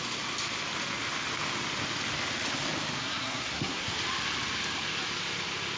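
Steady hissing outdoor background noise in a forest, with one faint click about three seconds in. The sound cuts out for an instant near the end.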